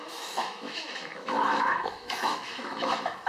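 English bulldog making play noises in uneven bursts, loudest about one and a half seconds in, as it play-fights with a person's hands.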